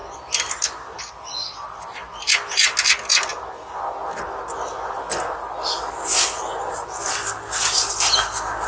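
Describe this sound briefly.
Scattered knocks and clicks as a towing mirror's base and mounting studs are worked into place against a Toyota Land Cruiser 100 Series door's bare metal shell, hands working inside the door.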